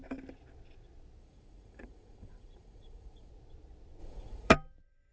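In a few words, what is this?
air rifle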